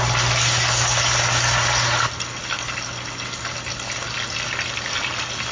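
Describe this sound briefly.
Hot oil sizzling in a deep pot as pieces of fish are lowered in to fry.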